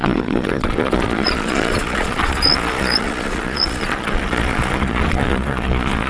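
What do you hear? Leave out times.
Cube Stereo Hybrid 160 e-mountain bike riding a rough trail: the tyres and frame keep up a steady rumble and rattle over the ground, with many small knocks.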